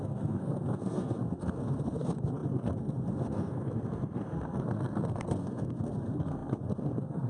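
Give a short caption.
Wind buffeting the microphone of a camera mounted on the outside of a moving car, over steady road noise, with a few brief crackles.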